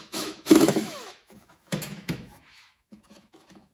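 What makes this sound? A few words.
drill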